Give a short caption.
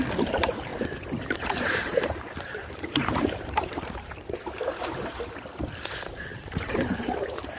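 Repeated single-blade paddle strokes, with water splashing and gurgling along the hull of a small outrigger canoe under way.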